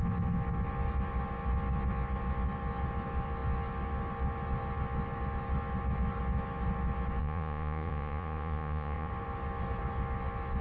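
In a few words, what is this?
electrical hum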